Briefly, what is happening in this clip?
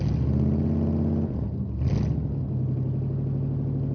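1986 Chevy C-10 pickup's engine cold-started.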